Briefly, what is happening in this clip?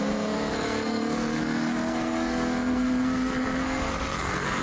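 Porsche 917/10's air-cooled flat-12 racing engine heard from the cockpit under full racing load, its revs climbing again and again through the gear changes.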